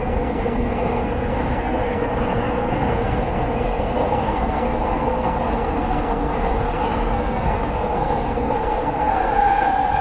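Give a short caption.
Running sound heard aboard a Rinkai Line 70-000 series train: wheel and rail rumble under the whine of its unrenewed Mitsubishi GTO-VVVF inverter.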